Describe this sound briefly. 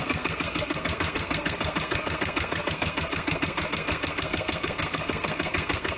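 Lister LD1 1.5 hp single-cylinder diesel engine running steadily while driving a Tarpen generator on its first test run, with an even, unchanging beat of firing pulses.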